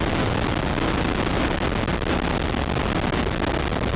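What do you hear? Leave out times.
Go-kart engine running under load through a lap, heard from a camera mounted on the kart: a loud, steady drone with little change in level.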